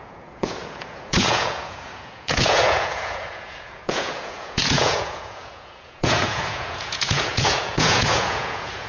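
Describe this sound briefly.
Display fireworks shells firing and bursting in a steady sequence.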